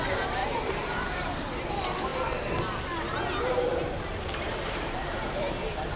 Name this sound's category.
Soundscapes > Urban